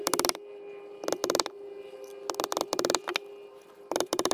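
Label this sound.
hammer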